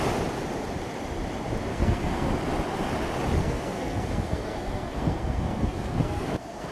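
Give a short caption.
Wind buffeting the microphone.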